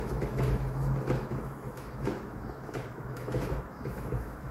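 Light knocks and clicks from hands handling parts and wires inside the open top of a WMF Lumero espresso machine, over a low steady hum.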